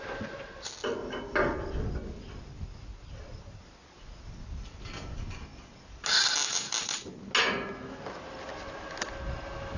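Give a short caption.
Abrasive chop saw cutting steel square tubing.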